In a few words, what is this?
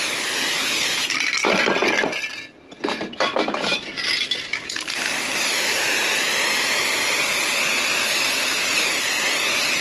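spray can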